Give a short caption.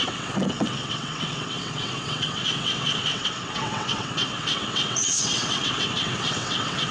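A steady chorus of forest insects: fast, pulsing, high chirring.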